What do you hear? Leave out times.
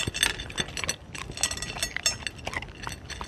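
Dogs eating dry kibble from a plate close to the microphone: a steady run of crunching and chewing, with pellets clicking against the plate.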